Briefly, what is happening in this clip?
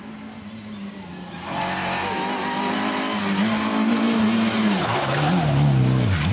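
Rally cars racing past one after another on a tarmac stage, the first a Subaru Impreza WRX STI: each engine revs hard, drops back on braking and gear changes, and fades as the car goes by. There are three loud passes with quieter spells between them.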